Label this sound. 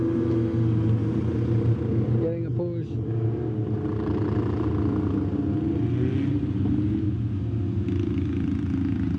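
race cars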